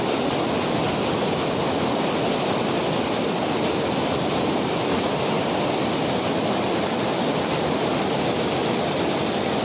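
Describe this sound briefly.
Rushing water of the East Lyn River where another stream joins it.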